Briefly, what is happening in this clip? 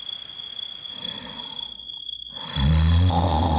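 A person snoring.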